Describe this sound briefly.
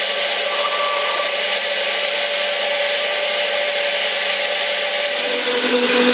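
Countertop electric blender running steadily, puréeing mango chunks, mint leaves and ice in water.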